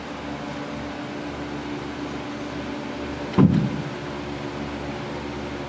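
Electric stall fans humming steadily overhead, with one loud thud a little under three and a half seconds in as a step stool is set down on the aisle floor.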